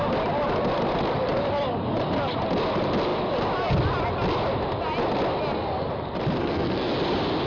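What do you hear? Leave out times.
A fireworks display exploding overhead, loud and dense throughout with several sudden surges in level, mixed with voices from the watching crowd.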